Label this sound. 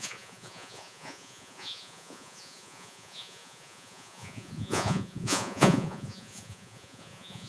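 vegetable peeler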